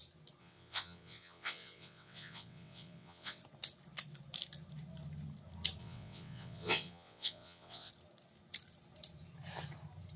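Close-miked mouth sounds of eating prawn curry and rice by hand: wet chewing with many sharp lip-smack clicks, the loudest about six and a half seconds in.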